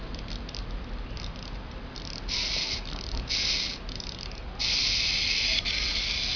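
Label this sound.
wind-up toy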